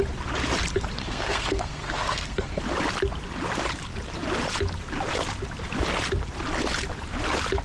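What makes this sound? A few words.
water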